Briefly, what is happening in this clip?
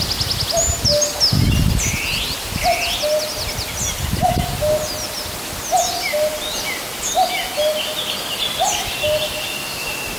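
Spring woodland birdsong from several birds at once: quick high trills, chirps and falling phrases.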